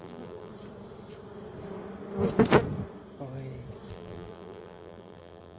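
Buzzing of a dwarf honeybee colony clustered on its open comb, a steady low hum, with two loud bumps about two and a half seconds in.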